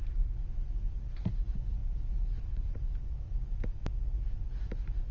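Steady low throbbing hum of background machinery, with a few light metallic clicks as a feeler gauge and a steel calibration template touch the exhaust valve seat, the sharpest about four seconds in.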